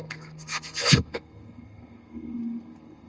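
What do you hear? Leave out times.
Handling noise on a laptop's built-in webcam microphone as the laptop is picked up and turned.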